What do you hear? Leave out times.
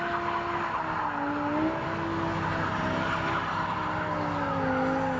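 A modified car's engine held at high revs while its tyres squeal and skid. The engine note holds steady.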